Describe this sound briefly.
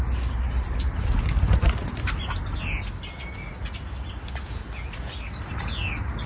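Small aviary finches and softbills chirping and calling: short, high chirps scattered throughout.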